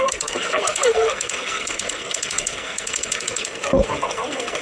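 Rapid clicks, some in quick runs, as betting chips are placed on an online roulette table. About four seconds in, a short dull tone sounds as betting closes.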